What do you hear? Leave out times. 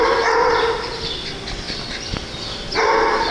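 Dogs barking repeatedly in runs of barks.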